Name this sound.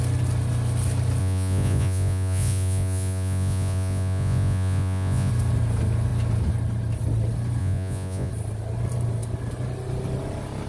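vehicle engine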